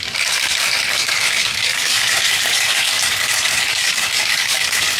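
Ice rattling in a metal cocktail shaker shaken hard to chill the drink: a rapid, steady rattle with a brief break right at the start.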